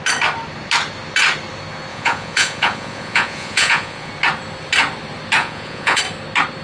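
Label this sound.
hammer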